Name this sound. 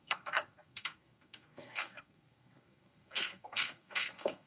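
bicycle handlebars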